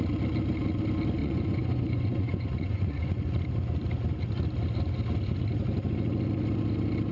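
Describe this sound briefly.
Motorcycle engine running at a slow, steady parade pace, its pitch drifting gently up and down with small throttle changes.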